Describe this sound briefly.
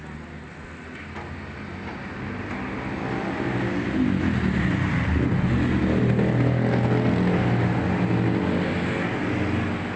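Road traffic passing close by.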